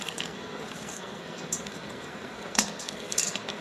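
Hard pieces of edible clay clinking against a steel colander and a glass bowl as they are picked out and dropped in: a few short sharp clicks, the loudest and a quick pair in the second half, over a steady hiss.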